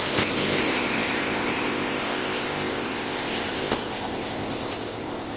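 Shallow river water rushing and splashing over rocks in small riffles, a steady hiss that eases slightly toward the end.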